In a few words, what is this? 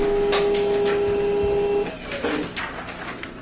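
tone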